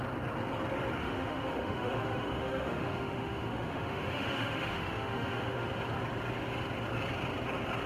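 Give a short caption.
Steady low engine drone of a purse-seine fishing vessel under way, over an even hiss.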